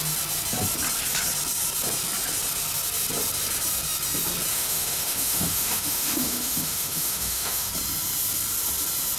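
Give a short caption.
Chestnuts roasting on a wire grill over hibachi charcoal.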